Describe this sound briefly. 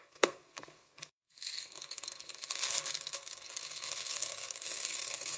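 Spatula stirring chocolate muffin batter in a metal bowl.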